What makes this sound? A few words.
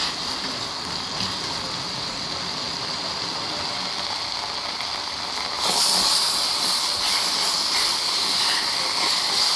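cooking food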